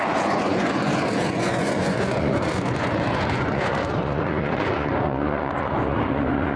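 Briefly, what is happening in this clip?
Sukhoi Su-22 jet's turbojet engine passing low and climbing away.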